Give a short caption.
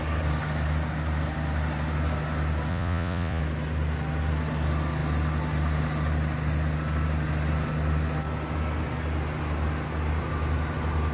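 Kubota KALWEY KR220 two-row combine harvester running steadily while cutting and feeding rice, a constant low engine drone under the clatter of its working machinery.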